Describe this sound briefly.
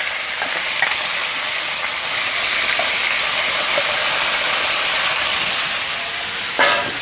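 Squid dropped into hot oil and garlic in a wok.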